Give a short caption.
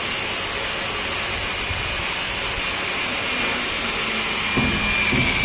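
Hinged sheet-steel door of an electrical switchgear panel being handled and swung closed.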